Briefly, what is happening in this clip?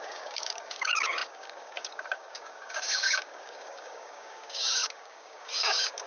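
Cordless drill driving screws into a wooden frame in several short bursts, with scraping and handling sounds between them as a metal plumbing strap is fastened around a plastic drum.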